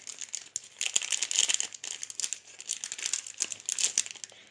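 A small plastic accessory packet being torn open and handled, crinkling in a dense run of sharp crackles from about half a second in until near the end.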